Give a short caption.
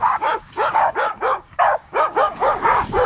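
A dog barking repeatedly, in quick runs of barks with short pauses between the runs.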